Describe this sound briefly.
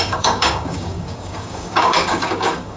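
Irregular metal clicks, clacks and scraping as the steel slide and tool post of a homemade ball-turning jig on a wood lathe bed are moved and set by hand. The lathe is not running.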